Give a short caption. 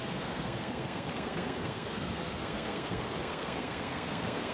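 Fast-flowing river and waterfall water rushing in a steady, unbroken roar.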